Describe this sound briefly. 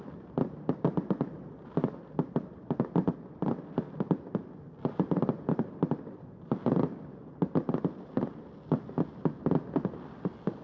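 Fireworks display.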